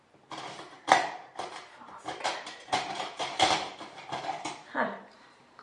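Makeup products and packaging being handled and rummaged through: a quick, irregular run of clicks, rattles and rustles, with a sharp knock about half a second in.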